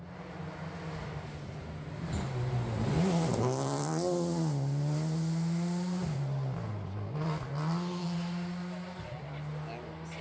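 A rally car at racing speed on a gravel stage, its engine revving hard. The sound grows loud as the car comes through about three to four seconds in, with the pitch dropping and climbing again through gear changes and lifts. It stays loud as the car goes on up the road.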